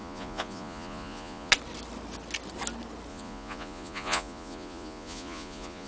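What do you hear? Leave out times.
Irregular clicks and light knocks from handling a wooden mantel clock case and its brass movement parts.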